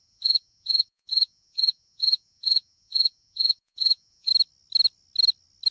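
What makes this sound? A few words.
cricket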